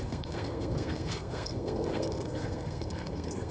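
Two huskies digging in grassy turf: repeated scratching and scuffing of paws and snouts in the soil.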